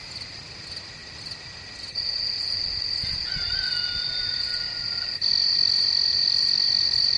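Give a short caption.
Night-time chorus of frogs and insects.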